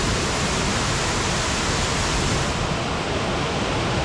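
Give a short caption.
Waterfall cascading down a steep rock face: a loud, steady rush of falling water.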